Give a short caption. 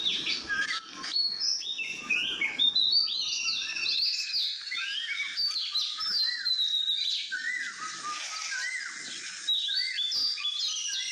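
Birdsong.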